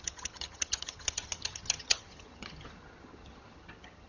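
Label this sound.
scissors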